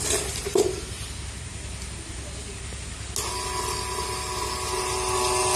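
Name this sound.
toy motor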